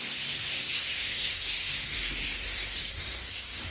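A steady rubbing hiss, mostly high-pitched and pulsing faintly, with a low hum underneath. It is handling noise from a handheld phone's microphone as the phone is carried and moved.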